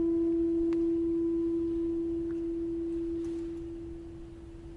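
A chamber ensemble's held note: a single pure, steady tone in the middle register that fades away over the last couple of seconds. A few faint clicks are heard during it.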